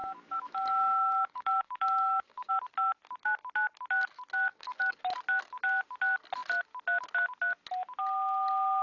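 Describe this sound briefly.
Telephone keypad touch tones (DTMF): a held dual tone broken by short gaps.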